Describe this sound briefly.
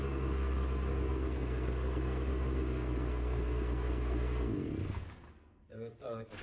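Datsu TR550 backpack brush cutter engine: a short burst of running that cuts out.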